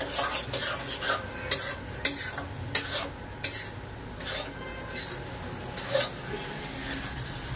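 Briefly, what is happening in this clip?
Steel spatula scraping and knocking against a steel kadhai as thick besan halwa is stirred, the gram flour swelling in the sugar syrup. Irregular scrapes and clanks.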